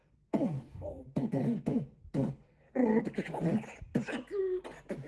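A man's voice making wordless, beatbox-style mouth sounds and pitched vocal noises in short bursts, starting about half a second in.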